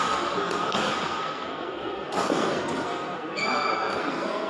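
Badminton rally: three sharp racket strikes on the shuttlecock, about a second apart, in a reverberant hall, then a brief high squeak of a shoe on the court floor about three and a half seconds in.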